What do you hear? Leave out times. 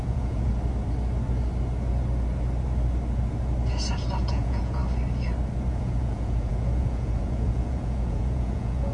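Steady low drone of an idling semi-truck engine, heard inside the cab. Faint snatches of film dialogue from a TV break in now and then.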